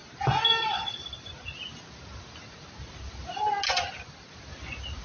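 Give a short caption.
A carved wooden bow loosed from full draw.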